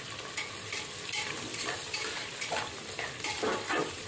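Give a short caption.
Onions and garlic frying in hot oil in an aluminium pressure cooker, a steady sizzle, while a metal ladle stirs them, scraping and clinking against the pot many times at an irregular pace.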